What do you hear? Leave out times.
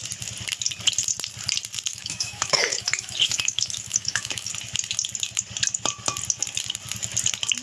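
Samosas wrapped in papad deep-frying in hot oil in a metal kadai, with a steady, dense crackling sizzle.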